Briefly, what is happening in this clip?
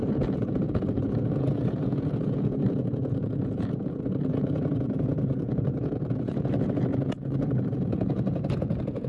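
Luge cart's wheels rolling down the concrete track, a steady loud rumble with a few faint clicks.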